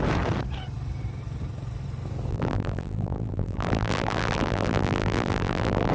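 Motorcycle engine running steadily under way, with wind buffeting the microphone. The wind noise drops back about half a second in and comes back loudly about three and a half seconds in.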